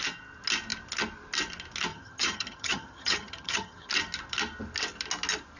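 Hydraulic shop press being pumped to push a rubber bushing out of a car's rear lower control arm: a steady run of sharp mechanical clicks, about two a second and sometimes in close pairs, with the strokes of the jack.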